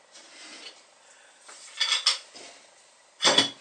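Brief metallic clinks and knocks of hand saws being handled on a wooden workbench: a couple about two seconds in and a louder one near the end.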